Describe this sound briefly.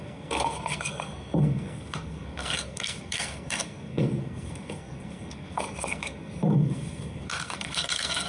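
Serrated metal blade scraping old grease out of a Makita DHR243 rotary hammer's gear housing: irregular scrapes and clicks of the blade against the housing.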